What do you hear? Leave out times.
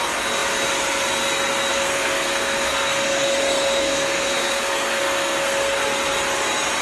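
Bissell CrossWave Pet Pro wet-dry vacuum and mop running on a hardwood floor: a steady motor tone over the hiss of its suction.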